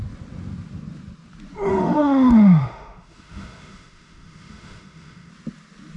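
A man's loud waking yawn about one and a half seconds in, a single drawn-out voiced sound about a second long that slides steadily down in pitch, with a sharp click near its end, amid a soft rustle as he stirs in a nylon sleeping bag.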